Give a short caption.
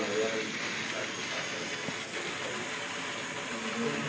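Steady hiss of room noise with faint, distant voices murmuring underneath.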